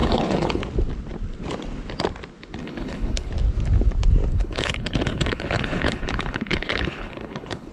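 A plastic soft-bait lure packet crinkling and rustling as it is handled and opened, with scattered small clicks and crackles.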